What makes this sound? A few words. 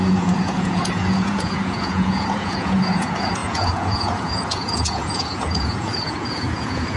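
insect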